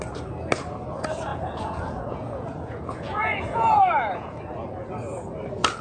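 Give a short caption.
Pickleball paddles striking the hard plastic ball, many sharp irregular pops from this and neighbouring courts, with voices and shouts of players in the background.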